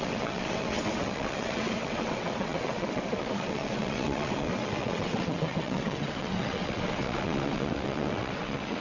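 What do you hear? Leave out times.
Train running past on the line, a steady rumble lasting the whole stretch with occasional sharp clicks from the wheels.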